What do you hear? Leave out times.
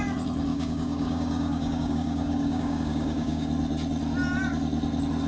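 Suzuki Bandit 600 inline-four engine, fitted in a Hyosung Comet 250 frame, running steadily.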